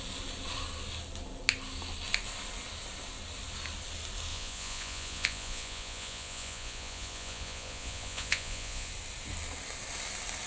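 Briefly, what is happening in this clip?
Beef top blade steak sizzling on a small tabletop grill, a steady hiss, with about five sharp clicks from the kitchen scissors and tongs as the steak is cut into pieces.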